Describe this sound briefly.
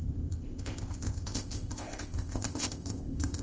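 Typing on a laptop keyboard: bursts of quick key clicks broken by short pauses.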